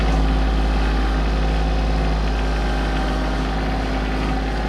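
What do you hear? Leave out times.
Kioti CK2610 compact tractor's three-cylinder diesel engine running steadily as the tractor drives and manoeuvres with its box blade.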